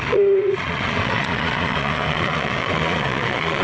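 Union Pacific 4014 Big Boy steam locomotive passing with its train, a steady loud rumble and hiss of the running train. Over it come two short, steady whistle toots in the first second.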